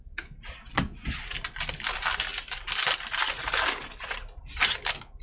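A trading-card pack's wrapper being torn open and crinkled for about three seconds, with a few sharp clicks from the cards being handled.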